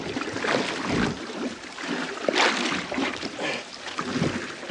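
Wind on the microphone and water lapping at the hull of a small boat drifting offshore, rising and falling in gusts, with a few short knocks and rustles from handling the rod.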